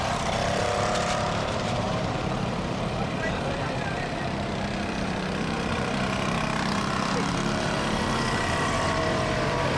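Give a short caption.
A procession of vintage two-stroke mopeds riding past one after another, their small engines buzzing, each rising and falling in pitch as it goes by.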